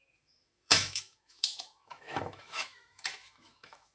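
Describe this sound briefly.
About a dozen sharp clicks and knocks at irregular intervals, several in close pairs, from hand tools and parts being worked on a motherboard while its swollen capacitors are replaced.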